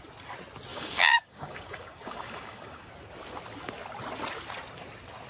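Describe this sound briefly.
Water sloshing and splashing as an African elephant wades and plays in a pool.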